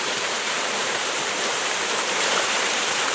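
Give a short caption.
Water-playground features pouring and splashing.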